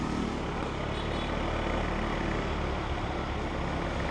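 A small motorbike's engine running steadily while under way, mixed with rushing wind and road noise.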